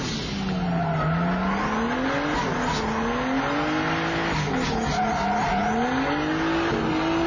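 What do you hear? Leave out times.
Car engine heard from inside the cabin, accelerating hard through the gears: the revs climb, drop at each gear change and climb again.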